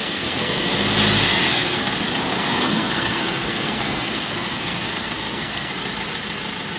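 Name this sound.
pickup truck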